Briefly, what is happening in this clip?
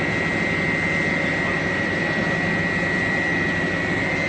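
SPJM 120/80 double-layer PP/PS sheet extrusion line running: a steady drone of motors and drives with a constant high-pitched whine over it.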